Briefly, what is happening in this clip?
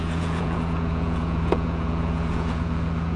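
A steady low hum throughout.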